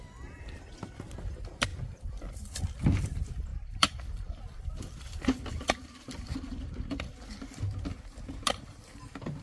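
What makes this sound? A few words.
digging tool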